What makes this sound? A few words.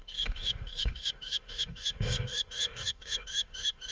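kestrel chicks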